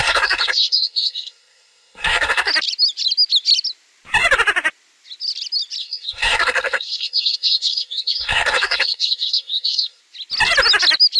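Mouse squeaks, a short trilling squeak of quickly falling pitch repeated about every two seconds, six times, over songbirds twittering high and steadily between them.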